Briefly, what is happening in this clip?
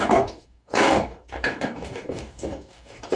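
Plastic toy blocks clattering and rattling against a homemade cardboard-box toy vacuum cleaner as it is pushed over them, in irregular bursts.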